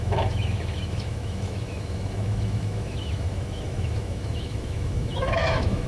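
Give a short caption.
Low steady hum of an open safari vehicle's engine as it moves slowly closer.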